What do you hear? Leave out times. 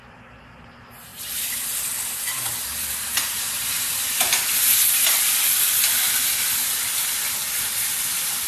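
Bonito tuna fillet frying in hot olive oil in a skillet.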